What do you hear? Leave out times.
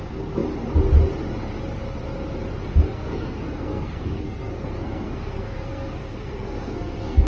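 Large passenger ferry under way: a steady low rumble from its engines and the churning water, with a faint steady hum and a few short low thumps.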